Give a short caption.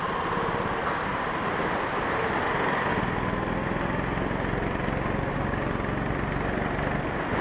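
Go-kart's small engine running hard, heard from on board, its revs rising and falling through the corners.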